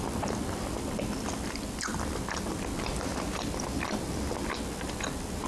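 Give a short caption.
Close-miked chewing of grilled meat off a rib bone.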